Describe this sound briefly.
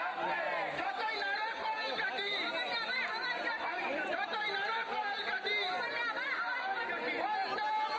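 Crowd chatter: many people talking at once close around the microphone, a dense, steady babble of overlapping voices.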